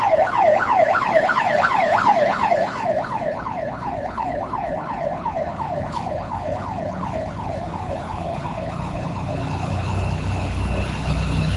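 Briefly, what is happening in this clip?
Vehicle siren on a fast yelp.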